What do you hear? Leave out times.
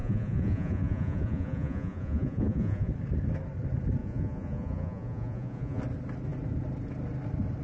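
Compact tractor's diesel engine running steadily under load as it pulls a sugarcane trash-stripping attachment along the cane rows, with irregular clatter from the machine working through the cane.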